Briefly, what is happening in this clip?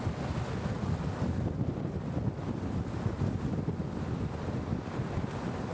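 Steady, heavy wind noise buffeting the microphone, mixed with the road noise of a car driving on a wet road.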